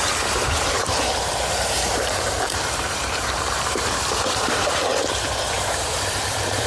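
Metal ladle working in a pan of simmering fish-head curry, spooning gravy over the fish heads, with scattered short clinks and taps of metal against the pan over a soft steady hiss.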